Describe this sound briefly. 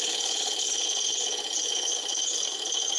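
Small model Stirling engine running very fast.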